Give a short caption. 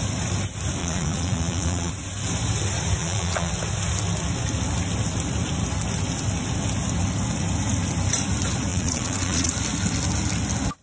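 Pots of fish curry simmering on a gas hob: a steady hiss and bubbling over a low rumble.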